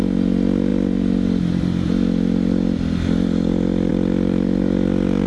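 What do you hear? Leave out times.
Honda XR 250 Tornado's single-cylinder four-stroke engine running under steady throttle while riding.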